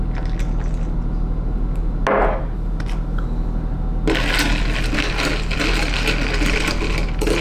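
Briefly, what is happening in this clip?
Glasses knocking down on a wooden table.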